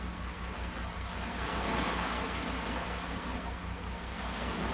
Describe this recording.
Sound of the waves, On the coast, Zoom H2n MS+XY +Sptial Audio